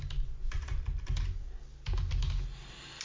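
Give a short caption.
Typing on a computer keyboard.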